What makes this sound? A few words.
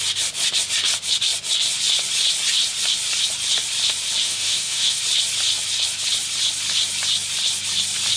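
sandpaper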